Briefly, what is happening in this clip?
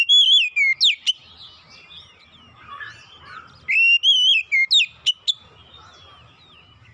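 Male oriental magpie-robin singing.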